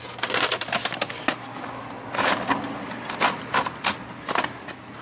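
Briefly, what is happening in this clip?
IBM Model C electric typewriter's motor humming steadily while the machine is handled, with irregular clicks and rattles from the platen and paper mechanism as the typed sheet is taken out and a fresh sheet is fed in.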